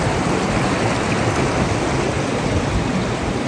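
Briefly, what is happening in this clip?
Small mountain stream splashing down a narrow rocky channel.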